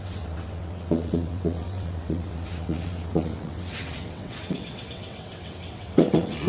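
Scattered light knocks and clicks at irregular intervals over a steady low electrical hum, with a short cluster of louder clicks and a brief squeak about six seconds in.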